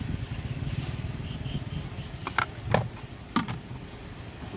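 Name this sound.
traffic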